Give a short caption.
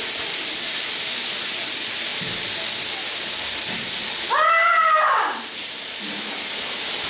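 Steady hiss of a running shower.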